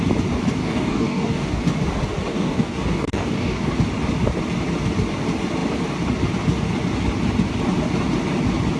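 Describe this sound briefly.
A Thai passenger train in motion, heard from inside the carriage: a steady low rumble of wheels on rails, with occasional light knocks.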